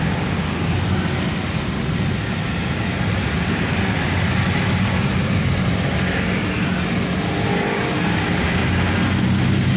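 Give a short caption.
Inside a car's cabin in slow traffic on a wet road: a steady low engine and road hum.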